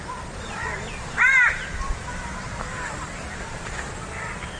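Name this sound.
crow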